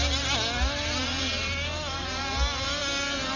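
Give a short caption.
Several 1/5-scale four-wheel-drive Pro4 RC racing trucks' small engines revving up and down as they race, their pitches rising, falling and overlapping.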